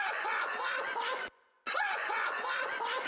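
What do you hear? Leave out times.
Chopped laughing vocal sample in an instrumental rap beat, with the bass and drums dropped out.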